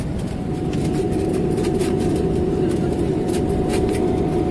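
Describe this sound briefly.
Turboprop airliner's engines and propellers heard from inside the cabin as the plane rolls on the ground after landing.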